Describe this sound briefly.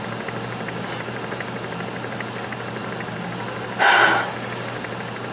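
A woman's breathy exhale.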